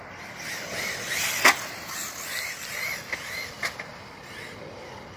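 Arrma electric RC truck driving on asphalt, its motor whining up and down in pitch as the throttle changes. A sharp click about one and a half seconds in is the loudest sound, with a couple of fainter ticks later.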